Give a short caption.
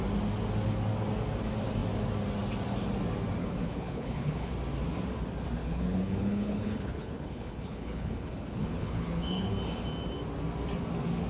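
City road traffic.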